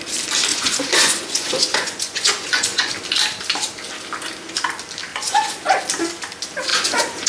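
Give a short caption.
A litter of four-week-old puppies eating dry kibble from a steel bowl and a plastic bowl: a constant stream of sharp clicks and clinks of food against the bowls.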